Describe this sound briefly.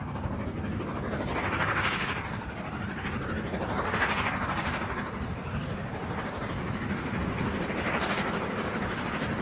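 LMS Jubilee 4-6-0 No. 45690 'Leander' steam locomotive working a train of coaches.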